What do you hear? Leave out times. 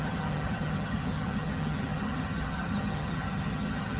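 Airbus A330 freighter's twin jet engines running steadily as the aircraft rolls along the runway.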